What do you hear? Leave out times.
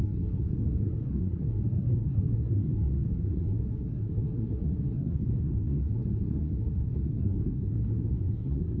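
Steady low rumble of cabin noise inside a Boeing 787-9 descending on approach, with a faint steady whine above it.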